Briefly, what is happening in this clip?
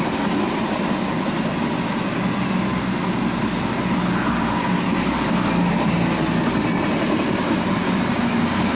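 Passenger train cars rolling past at speed: the steel wheels run on the rails with a steady rumble and a dense rattle of clicks, swelling and easing as the cars go by.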